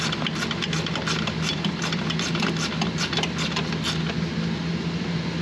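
Hand ratchet clicking in quick irregular runs as the bolts holding a suspension height sensor to the car body are run in; the clicks thin out about four seconds in. A steady low hum runs underneath.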